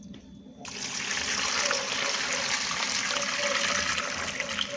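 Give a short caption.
Water pouring from a plastic jug into a stainless steel pot of husked corn.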